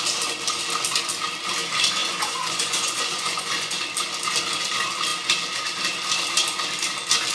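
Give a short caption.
Ice cubes in salted ice water being stirred in a glass beaker, a continuous fast clinking and rattling of ice and the stirrer against the glass.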